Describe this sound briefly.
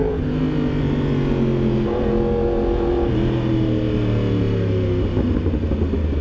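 Yamaha R1M's crossplane inline-four running through an Austin Racing exhaust, heard from on the bike while riding at low speed.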